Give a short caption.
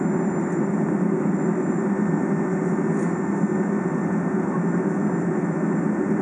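Steady cabin rumble inside a Boeing 757 taxiing on the ground, its engines at low power.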